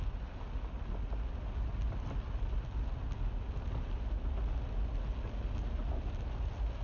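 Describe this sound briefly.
Jeep Wrangler Unlimited driving through floodwater, heard from inside the cabin: a steady low rumble of engine and tyres with water spraying up around the vehicle, and rain hitting the windshield.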